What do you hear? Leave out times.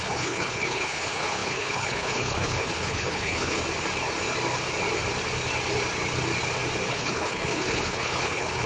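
Steady low hum with an even hiss, unchanging throughout, with no distinct clicks or events.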